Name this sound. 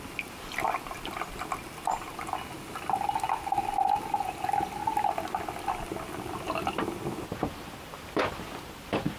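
pouring coffee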